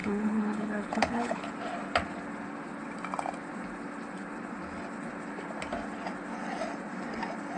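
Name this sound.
ladle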